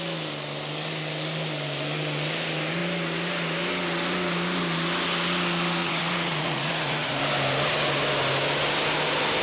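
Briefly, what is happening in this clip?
A turbocharged International Harvester 1066 pulling tractor's diesel engine runs flat out under load, holding a steady high pitch as it drags the sled down the track.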